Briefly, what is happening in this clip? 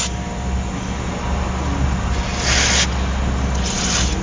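Aerosol can of white lithium grease hissing through its straw in about seven short bursts, lubricating the upper control arm joint of a Ford Fusion's front suspension against creaking. A steady low hum runs underneath.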